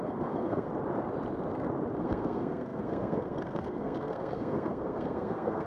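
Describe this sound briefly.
Steady wind noise on the microphone of a camera riding on a moving bicycle, with a few faint ticks.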